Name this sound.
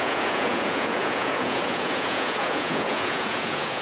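rain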